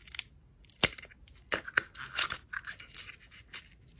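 Cellophane wrapping on a ribbon spool crinkling and crackling as it is picked at and pulled open by hand, with a sharp click about a second in.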